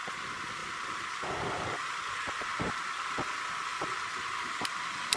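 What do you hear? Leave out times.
Steady outdoor hiss with a few faint, scattered clicks.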